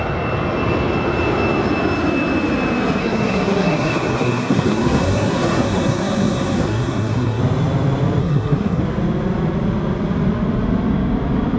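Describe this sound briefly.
Jet engines of a four-engined Boeing 747 at climb power as it passes low overhead just after take-off.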